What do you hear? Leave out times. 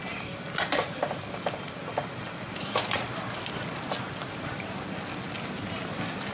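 Stainless steel ladle clinking and knocking against a stainless steel soup pot as the soup is stirred and ladled: scattered sharp clinks.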